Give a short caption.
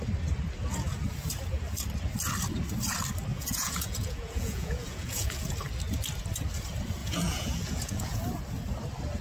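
A short-handled metal clam rake digging into wet, shell-filled mud, its tines scraping and clicking against shells in irregular strokes, over a steady low rumble.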